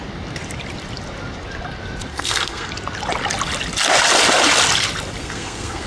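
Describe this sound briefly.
Muddy water splashing and sloshing around a person wading chest-deep and handling a metal hooked fishing tool.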